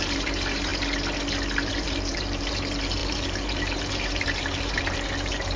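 Okra deep-frying in a stainless pot of hot oil: a steady sizzle with fine crackles, over a steady low hum.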